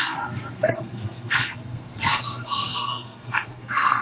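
Pug puppy yapping at a toy in several short, separate barks.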